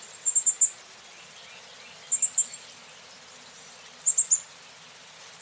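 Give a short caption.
Northern cardinal fledgling calling.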